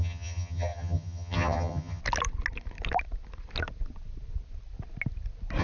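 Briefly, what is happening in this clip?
Sea water sloshing and gurgling around a camera as it breaks the surface and goes under again, with irregular splashes and rushes of bubbles over a low rumble.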